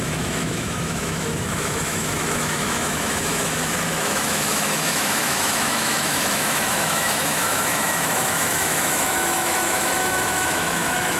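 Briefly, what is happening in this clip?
Big farm tractors' six-cylinder diesel engines running under load, pulling heavy loaded trailers.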